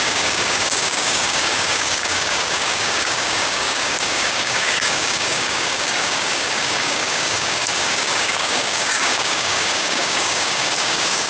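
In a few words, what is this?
insect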